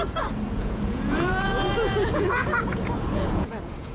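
A startled shriek from a passer-by about one and a half seconds in, then laughter and exclamations, over a steady low rumble of road traffic that drops away near the end.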